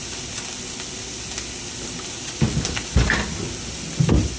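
Dull knocks of a heavy glass baking dish being set down and shifted on an electric stovetop, three of them in the second half, the last the loudest.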